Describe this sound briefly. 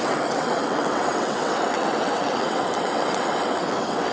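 Handheld butane blowtorch flame: a steady rushing hiss that cuts in abruptly and cuts off abruptly.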